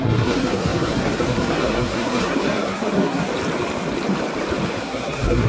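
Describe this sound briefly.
River rapids rushing and splashing around an inner tube, close to the water.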